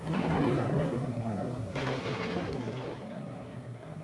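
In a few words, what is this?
thunder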